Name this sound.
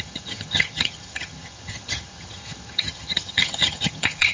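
slime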